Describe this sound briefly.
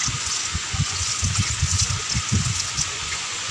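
Water poured from a plastic mug and splashed by hand onto damp potting soil and the leaves of young cuttings.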